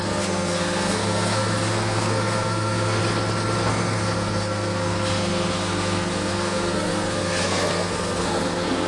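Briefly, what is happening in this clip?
Komatsu hydraulic excavator's diesel engine running steadily as it works a hydraulic grapple, with a steady hum and held tones.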